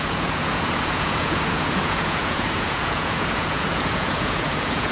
龍門沙灘, Huxi Township - At the beach
At the beach, sound of the Waves
Zoom H2n MS+XY